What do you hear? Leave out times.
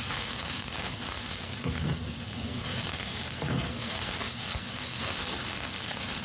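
Shimeji mushrooms sizzling as they fry in a nonstick frying pan.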